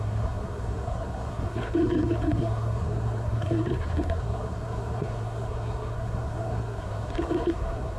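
A few brief, distant shouts from players on a soccer field over a steady low hum, with a single sharp thud about halfway through.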